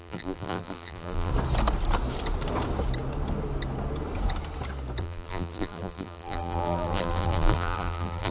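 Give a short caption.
Renault Duster's engine revving up and down under load as the car spins its wheels and works to free itself from deep snow, with sharp knocks from the car.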